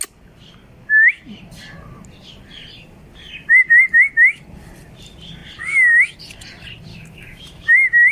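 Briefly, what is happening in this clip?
Indian ringneck parrot giving short, clear whistled chirps, about a dozen in all, some single and some in quick runs of two to four.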